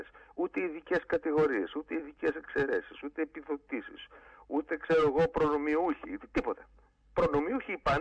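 Speech only: continuous talking in Greek, with a brief pause near the end.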